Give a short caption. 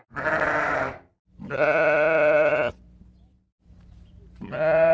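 Sheep bleating.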